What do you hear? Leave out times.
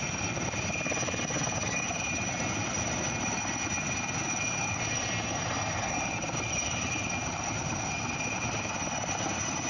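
Erickson S-64 Air-Crane firefighting helicopter running at hover power, its twin turbine engines and rotors making a loud, steady din with a high turbine whine on top, as it draws water through its snorkel hose to refill its tank.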